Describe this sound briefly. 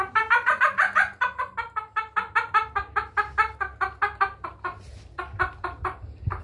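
A man imitating an agitated chicken with his voice.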